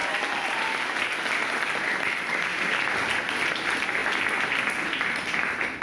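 Audience applauding, a dense crowd of clapping that dies away just before the end.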